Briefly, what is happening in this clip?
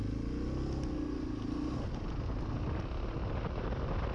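Suzuki Djebel 250XC's single-cylinder four-stroke engine idling steadily.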